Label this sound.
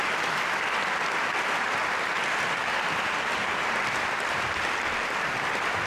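applause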